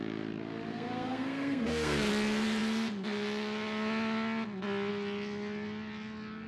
Barry Sheene Classic Races ... one point stereo mic to minidisk ... some classic bikes including two Patons and an MV Agusta ...